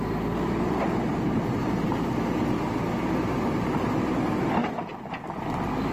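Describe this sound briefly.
JCB backhoe loader's diesel engine running under load while its front bucket scoops and carries stones. The engine note steps up and down with the throttle, and the sound dips briefly a few times.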